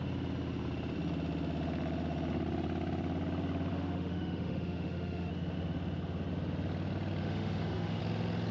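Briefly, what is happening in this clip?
Motorcycle engine running steadily under way, heard from the rider's seat, its pitch shifting with the throttle, with wind rushing over the bike in stretches.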